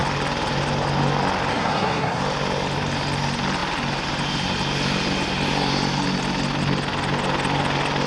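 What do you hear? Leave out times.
Boeing AH-64D Apache helicopter running steadily on the ground with both General Electric T700 turboshaft engines going and the rotor turning, in the ground run before take-off.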